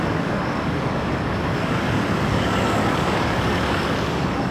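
Steady road traffic noise: a continuous hum of passing vehicles, with a faint thin high whine over it.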